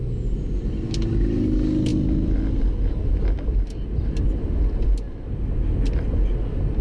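Car driving on a town street, heard from inside the cabin: a steady low rumble of engine and tyre noise, with a few light clicks and knocks scattered through it.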